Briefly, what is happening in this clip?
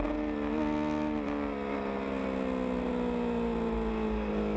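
Triumph Street Triple R 675's three-cylinder engine through an aftermarket SP Engineering exhaust with wadding in its baffle, ridden hard on track.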